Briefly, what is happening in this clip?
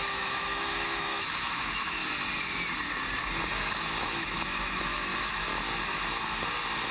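Dirt late model race car's V8 engine running hard at racing speed, heard from inside the cockpit. Its pitch rises and falls again and again around the laps, over a steady hiss.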